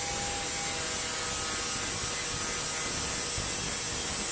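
Angle grinder with a wire brush disc scouring paint off a metal paint can: a loud, steady scraping noise with the grinder motor's whine beneath it.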